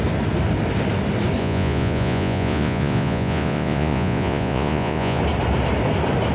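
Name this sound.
freight train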